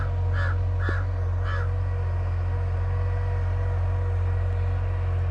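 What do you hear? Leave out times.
Tractor diesel engine running at a steady idle.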